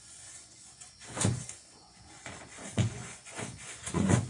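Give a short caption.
A few dull knocks and bumps of handling while cuprous oxide wood preservative is brushed onto the wooden boat.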